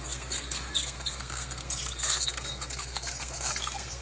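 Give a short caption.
Heavy earthmoving machine's engine running steadily, with scattered squeaks and clicks over the low hum.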